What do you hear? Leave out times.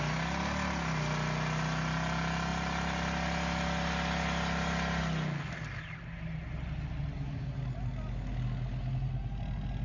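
Burnouts: engines held at high revs with tyres spinning on pavement.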